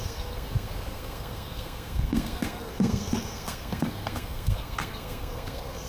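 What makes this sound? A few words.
knocks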